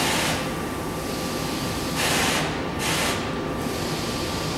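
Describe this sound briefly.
Frecciargento high-speed train creeping into the platform, its pneumatic brakes letting out four short hisses of compressed air over a steady low rumble and a faint steady high hum.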